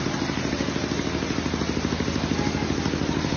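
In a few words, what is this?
engine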